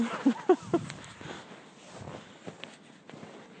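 Footsteps in snow, with a few short vocal sounds in the first second.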